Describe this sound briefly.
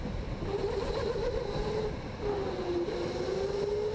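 Electric go-kart motor whining while driving.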